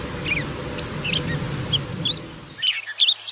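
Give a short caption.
Gray catbird singing.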